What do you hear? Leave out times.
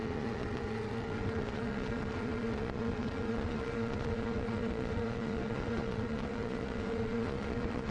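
Ski-Doo MXZ 800 snowmobile's two-stroke twin engine running at cruising speed.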